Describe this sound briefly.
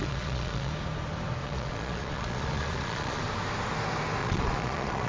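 Ford Super Duty hi-rail truck rolling slowly along the rails.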